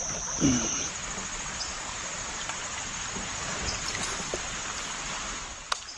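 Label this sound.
water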